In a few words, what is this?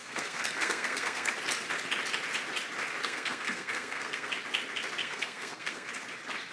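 applause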